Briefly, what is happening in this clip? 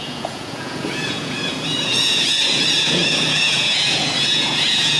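Birds chirping.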